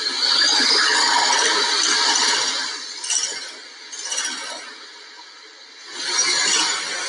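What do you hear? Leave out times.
Electric hand mixer running with its beaters in heavy cream in a stainless steel bowl, whipping it nearly to stiff peaks.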